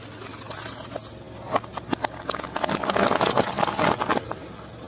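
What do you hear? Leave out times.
Car tyre rolling over a stuffed rubber glove and crushing it.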